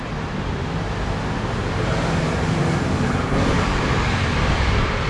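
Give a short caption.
Street traffic: a motor vehicle drives past close by.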